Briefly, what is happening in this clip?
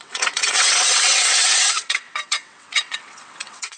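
Steel floor jack being lowered and pulled out from under the car: scattered metal clinks.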